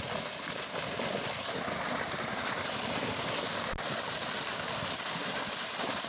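Many fish thrashing and splashing in shallow water penned in by a drag net, a dense, continuous churning that grows louder as the net closes.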